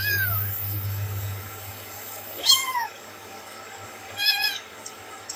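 Young kittens mewing: three short, high-pitched mews, one near the start, one in the middle and one later. A low hum sits under the first two seconds.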